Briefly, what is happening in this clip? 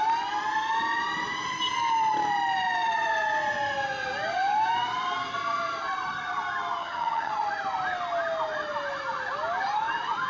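Several fire engine sirens sounding together.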